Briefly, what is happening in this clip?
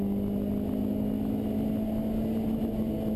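BMW E36 318is's four-cylinder engine at high revs, heard from inside the cabin.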